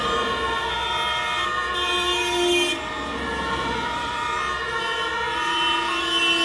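Fire engine sirens and vehicle horns sounding together, many overlapping tones at different pitches, some wavering, over the engines of buses and trucks driving past.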